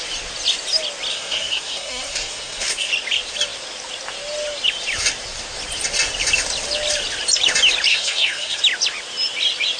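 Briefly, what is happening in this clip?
Many birds chirping and calling throughout.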